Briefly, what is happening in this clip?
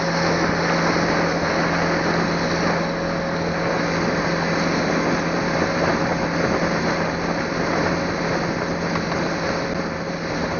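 Johnson 90 hp V4 two-stroke outboard running steadily with the boat underway, a constant engine hum over the rush of water and wind.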